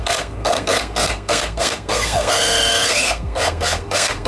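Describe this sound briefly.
Makita cordless drill reaming out a bolt hole in a 3D-printed plastic part.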